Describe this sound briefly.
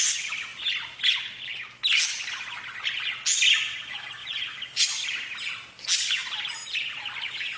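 A flock of budgerigars chattering and warbling without a break, many birds overlapping, with frequent sharp high chirps standing out above the chatter.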